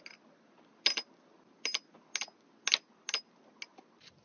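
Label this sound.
hum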